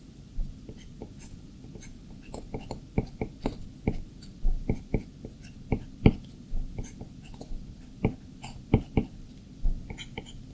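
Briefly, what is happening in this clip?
A stylus tapping and stroking on an iPad Pro's glass screen while drawing: irregular sharp little clicks, coming in quick clusters in places, over a low steady hum.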